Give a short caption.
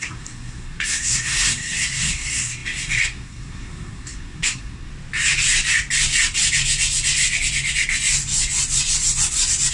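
A chalk pastel or charcoal stick scratching over a drawing board in quick, short hatching strokes, in three bursts with short pauses between them.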